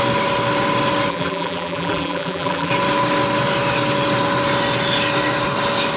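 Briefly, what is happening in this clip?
Machine tool running steadily while a boring bar cuts the main bearing bores of an S44 engine block: a steady hum with held tones and a metallic squealing rub of the cut.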